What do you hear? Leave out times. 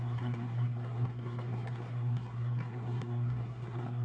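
Sustained high-voltage electrical arc at a short-circuited substation transformer: a loud, steady deep buzz with crackling over it.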